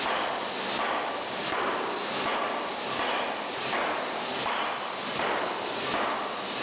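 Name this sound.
forging hammer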